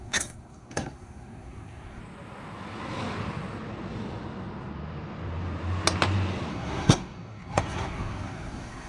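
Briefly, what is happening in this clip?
Gas brazing torch burning with a steady hiss while brazing refrigerator copper tubing.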